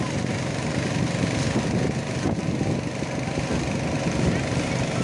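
Motor of a small river boat running steadily while the boat is under way, a low even hum.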